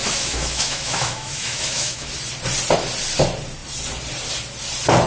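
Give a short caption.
A floor cloth on a broom being wiped over a wet tiled floor to dry it, scraping and knocking at irregular moments.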